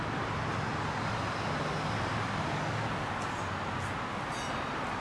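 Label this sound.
traffic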